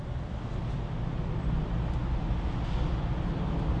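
Road and wind noise heard inside a moving Rolls-Royce with a window rolled down: a steady low rumble that grows slightly louder.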